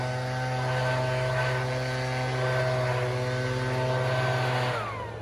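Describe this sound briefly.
Echo PB-8010 backpack leaf blower's two-stroke engine running at high throttle, blowing off a wet driveway.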